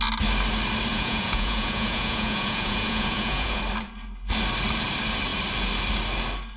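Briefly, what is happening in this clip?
Hot-air balloon propane burner firing.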